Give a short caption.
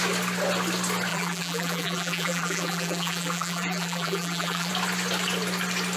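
Water splashing and bubbling steadily into an aquaponics sump tank, over a steady low hum. A few faint knocks come through now and then.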